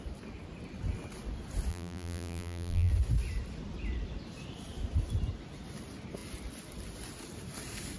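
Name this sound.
outdoor ambience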